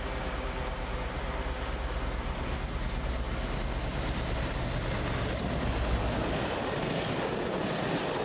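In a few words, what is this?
freight train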